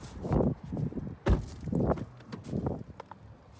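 Footsteps and handling of a compact SUV's doors: irregular scuffs and knocks, with one sharp knock about one and a half seconds in.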